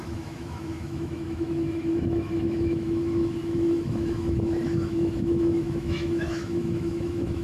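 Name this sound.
bus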